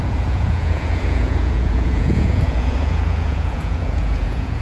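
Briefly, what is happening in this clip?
Road traffic.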